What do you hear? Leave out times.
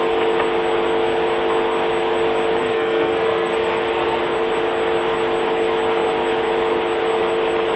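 A steady hum made of several fixed tones over a hiss.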